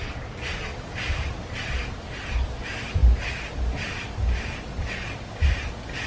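A bristle wave brush swept again and again over short waved hair, about one and a half strokes a second, each stroke a scratchy swish with a dull low thump, two of them louder.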